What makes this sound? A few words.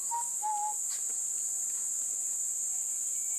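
insect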